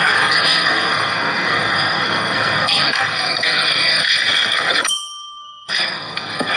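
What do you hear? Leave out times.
Steady hiss of a surveillance camera's recorded audio played back through a phone's speaker, with scattered faint clicks and knocks.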